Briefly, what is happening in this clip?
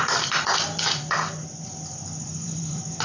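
Metal kitchen utensils clinking.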